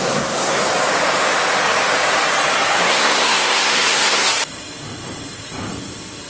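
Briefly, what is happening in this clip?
Oxy-acetylene torch hissing loudly, its oxygen turned up to burn through a steel boiler smoke tube.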